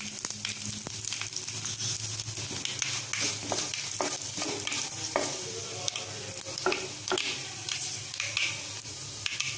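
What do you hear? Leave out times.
Mustard seeds and dried red chillies sizzling in hot sesame oil in a metal kadai, with a spoon stirring and scraping the pan and many sharp crackles from the spluttering seeds.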